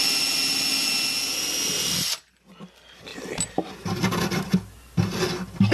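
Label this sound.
drill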